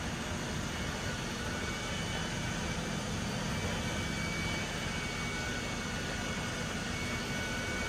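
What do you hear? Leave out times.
Steady engine drone of fire engines running their pumps to feed the hose jets, with a couple of faint steady high tones over it.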